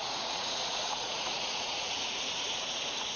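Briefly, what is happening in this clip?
City street traffic on wet roads: a steady rushing noise that slowly swells and fades as vehicles pass.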